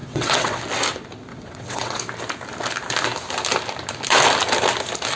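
Clear plastic packet crinkling and rustling as hands handle and open it, with a louder rustle about four seconds in.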